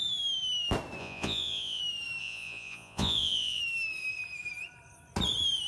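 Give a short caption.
A multi-shot whistling firework cake firing in rapid succession.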